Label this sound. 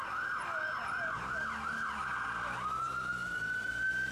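siren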